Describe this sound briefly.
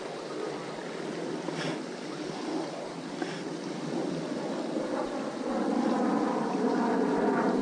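Creek water flowing and rippling, heard close up, with some wind on the microphone.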